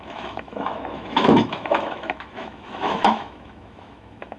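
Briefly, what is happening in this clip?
Indistinct, muffled talk, with scattered clicks, knocks and crunches from footsteps and hands moving through debris in a cluttered room.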